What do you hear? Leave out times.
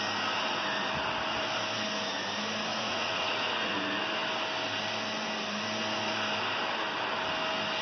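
Shark upright vacuum cleaner running steadily while being pushed over carpet: a constant motor whir and rush of air, with a faint steady whine in it.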